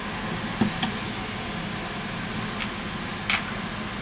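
Three faint, short clicks of small parts being handled and set into the open frame of a Samsung Galaxy S8, over a steady low hiss of room noise.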